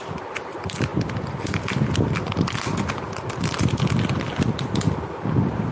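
Plastic jewellery packets crinkling with a run of sharp crackles and clicks as they are handled, busiest in the middle of the stretch.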